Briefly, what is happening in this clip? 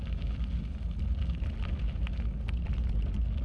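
Wind buffeting the microphone of a camera riding on a moving bicycle: a steady, loud low rumble, with faint scattered clicks from the ride.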